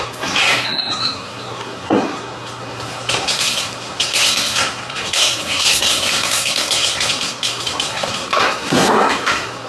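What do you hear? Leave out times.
Scattered household handling sounds: short knocks and clatters.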